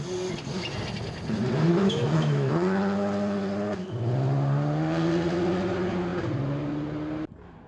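Rally car's engine revving hard as the car passes on a gravel stage: the note climbs, dips briefly at a gear change, climbs again and holds high before easing off. The sound cuts off suddenly near the end.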